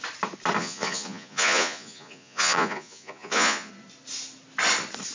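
Small plastic toy figures and playset pieces being handled, knocking and clattering together in a string of short, separate clicks and clatters.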